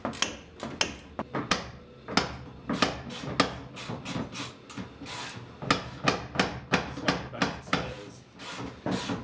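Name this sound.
hammer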